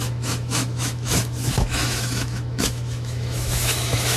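Utility knife blade scraping and slicing along the taped seams of a cardboard shipping box, in a run of short strokes with a few sharp clicks around one and a half and two and a half seconds in and a longer scrape near the end.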